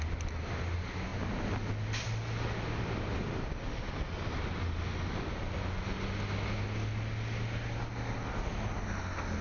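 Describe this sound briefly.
Wind and road noise on a bicycle-mounted camera while riding, over the low, steady drone of a heavy truck's diesel engine that steps up and down in pitch as it shifts.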